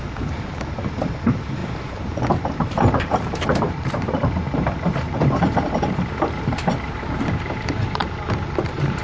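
Footsteps on a floating dock, irregular knocks and clunks as shoes land on its decking and metal grating, over a steady outdoor hiss of wind on the microphone.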